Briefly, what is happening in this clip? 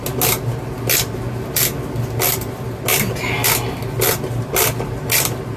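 Wood screw being turned in by hand through a small metal hinge into a wooden board.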